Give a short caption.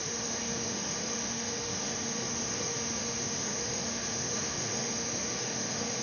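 Coal grinder mills and their electric motors running at full speed in a pulverized-coal firing plant, making a loud, steady machine noise: a constant hum with a high hiss over it.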